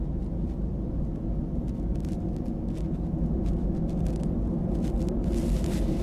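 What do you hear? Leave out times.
Airbus A319's CFM56 jet engines at taxi power, heard from inside the passenger cabin: a steady low rumble with faint engine tones that drift slightly in pitch.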